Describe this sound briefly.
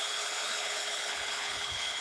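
Handheld electric heat gun running, a steady rush of air with a high motor whine.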